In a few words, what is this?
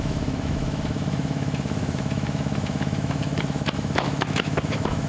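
engine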